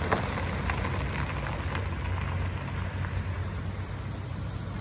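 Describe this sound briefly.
Road and wind noise from a moving car: a steady rushing hiss over a low engine hum.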